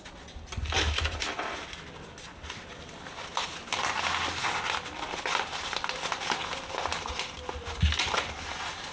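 A sheet of paper rustling and crinkling as it is rolled and folded by hand around a paratha wrap, in irregular crackles with small sharp ticks.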